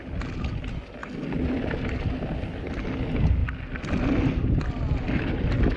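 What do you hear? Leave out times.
Mountain bike riding down a dirt forest trail: steady rumble of knobby tyres over dirt and leaves, the bike rattling and knocking over bumps, and wind buffeting the camera microphone.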